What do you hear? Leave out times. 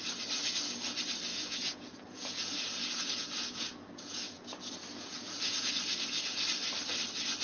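Rice being washed by hand at the sink.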